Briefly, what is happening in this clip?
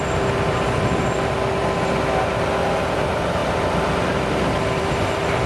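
Heavy-haulage truck diesel engines running loudly and steadily.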